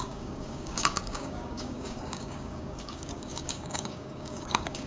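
Close-up eating sounds: a handful of short, sharp clicks and crackles from food being torn, chewed and handled, spread irregularly over a low steady background noise.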